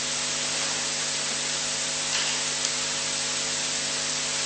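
Steady electrical hum over a faint even hiss: the background noise of the recording chain, with no other event.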